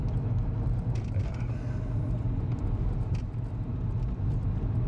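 Steady low rumble of a moving car heard from inside the cabin, with a few short clicks.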